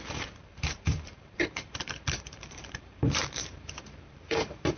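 Folded paper pieces rustling and tapping on a wooden tabletop as they are handled and pressed flat, in scattered short bursts with two louder rustles in the second half.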